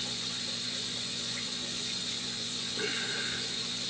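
Steady background hum made of several low tones under a constant hiss: room tone in a pause in speech.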